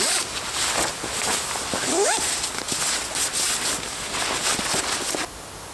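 Backpack zippers pulled open in short zips, with rustling and knocks of gear as packs and a sit pad are handled. The handling stops abruptly about five seconds in, leaving a faint steady hiss.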